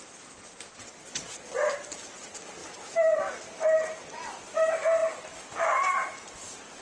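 A dog barking: a series of about five short, high, steady-pitched barks in the second half, the last one a little longer.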